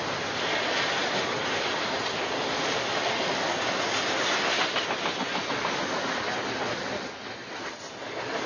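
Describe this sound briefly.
BNSF double-stack container freight train rolling past close by at speed: a continuous rush of steel wheels on rail with a clickety-clack of wheels over the rail joints.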